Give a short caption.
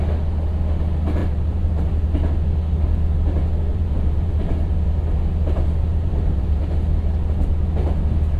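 A Kyoto Tango Railway KTR700 diesel railcar running, heard from inside the cabin. It makes a steady low drone with wheel-and-rail rumble and scattered clicks.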